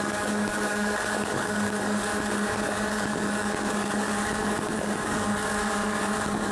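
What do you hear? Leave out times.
Ghostdrone 2 quadcopter's motors and propellers humming steadily at one pitch in flight, with faint firework bangs and crackles underneath.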